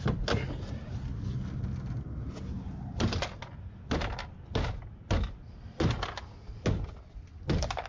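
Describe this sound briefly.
Ford Transit plastic door trim panel being pressed and struck by hand to snap its clips into the door. A scuffle of plastic and a few knocks come first.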